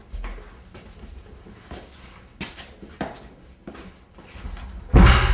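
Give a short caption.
Footsteps climbing a staircase, a dozen or so uneven steps.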